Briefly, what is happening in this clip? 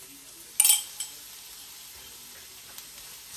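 Broccoli frying in a pan with a faint steady sizzle, while a wooden spatula scrapes and knocks against the pan in irregular strokes.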